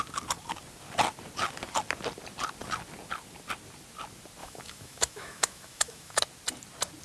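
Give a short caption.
Loud, open-mouthed crunching and chewing of Takis rolled tortilla chips: a steady run of sharp, irregular crunches.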